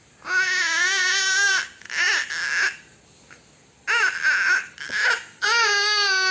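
Four-month-old baby girl cooing and babbling in long drawn-out vowel sounds. A long held coo comes about half a second in and another near the end, with a few shorter calls between them and brief pauses.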